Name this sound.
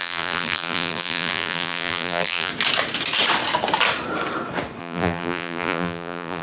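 plastic wrapper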